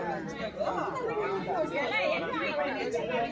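Group of people chatting, several voices talking over one another; it starts abruptly just after the start.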